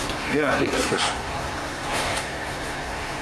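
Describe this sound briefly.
Room tone of a ship's compartment.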